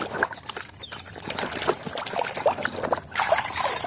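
A hand squelching and sloshing through thick, wet mud, with a quick run of short wet pops and gurgles.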